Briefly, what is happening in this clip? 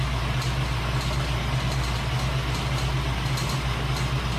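Home-built rocker-and-flywheel 'magnet engine' rig, driven by a small electric motor, running with a steady low hum.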